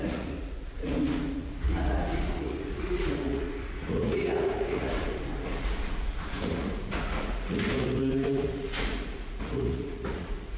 Müggelturm - inside tower ambience, singer
place revisited on an gray autumn Sunday afternoon. A singer performs a few steps below.
(Sony PCM D50, Primo EM172)
Berlin Köpenick